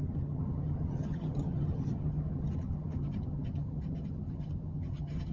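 Ballpoint pen writing on a small card, faint short scratching strokes, over a steady low rumble.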